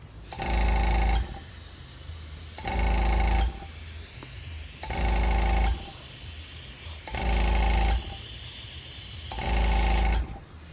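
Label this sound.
air compressor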